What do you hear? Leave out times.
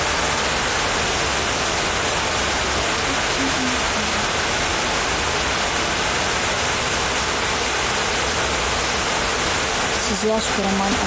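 Steady, unchanging hiss of background noise.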